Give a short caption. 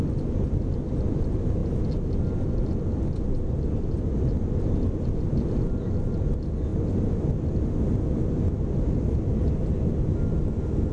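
Cabin noise of an Airbus A340-300 taxiing after landing.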